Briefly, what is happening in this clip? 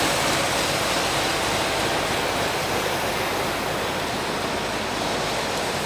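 1972 Chevrolet Corvette V8 idling steadily, a constant rumble under an even hiss.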